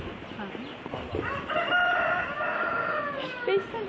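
A rooster crowing once, one long call of about two seconds beginning a little over a second in, falling in pitch at the end.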